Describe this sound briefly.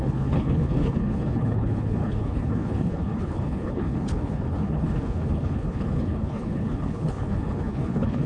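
Steady rumble of a car's engine and tyres heard inside the moving car's cabin.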